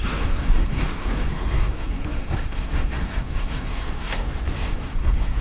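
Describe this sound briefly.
Whiteboard eraser rubbing across a whiteboard in repeated wiping strokes, erasing marker writing.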